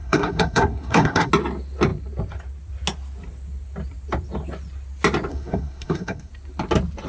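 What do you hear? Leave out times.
Light knocks and clicks of hands working at a bolted inspection lid in a kei truck's steel bed floor.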